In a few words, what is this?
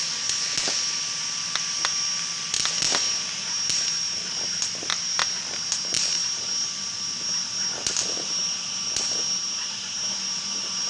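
fireworks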